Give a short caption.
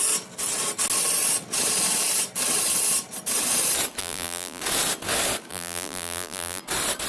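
Woodturning on a large wood lathe.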